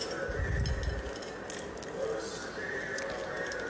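Dry, crisp sev being scooped from a bowl by hand and sprinkled over puris: light crackly rustling and small scattered clicks, with a dull low bump about half a second to a second in.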